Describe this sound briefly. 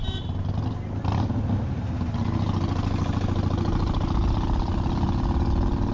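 Harley-Davidson Iron 883's V-twin engine running steadily as the bike is ridden through town traffic.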